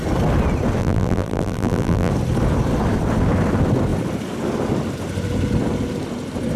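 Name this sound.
car engine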